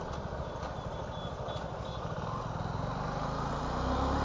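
Suzuki V-Strom 250 motorcycle's parallel-twin engine running as the bike rides along, its note steady at first and growing louder about four seconds in.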